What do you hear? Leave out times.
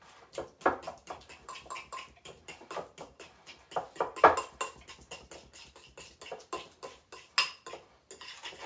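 A metal fork stirring and mashing guacamole in a glass bowl.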